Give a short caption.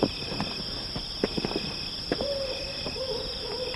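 Forest ambience.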